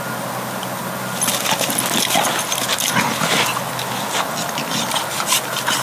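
Two dogs scuffling and wrestling on a dirt ground: faint, irregular clicks and scrapes of paws and bodies that start about a second in and die down near the end.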